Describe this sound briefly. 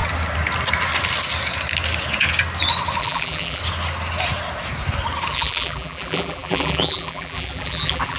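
Light rustling and scattered small clicks of hands working pandan leaves and marigold flowers into a bundle.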